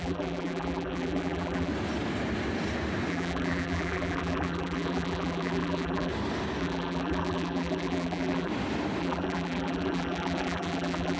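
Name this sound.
freight train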